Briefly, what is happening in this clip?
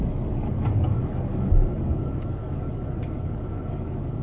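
A car driving slowly on a city street, heard from inside the cabin: a steady low rumble of engine and tyres.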